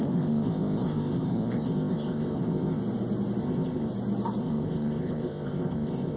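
Aquarium filter running with a steady low hum.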